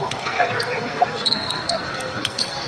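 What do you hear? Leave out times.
Table tennis rally.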